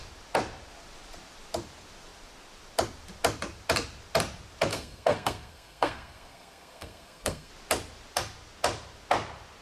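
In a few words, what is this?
hammer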